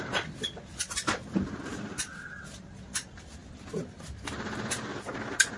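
Scattered sharp clicks and knocks from hand work fixing wall panels, irregular in timing, the loudest one about three quarters of the way through.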